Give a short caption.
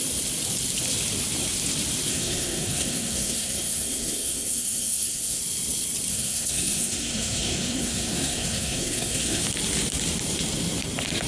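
Steady high-pitched hiss.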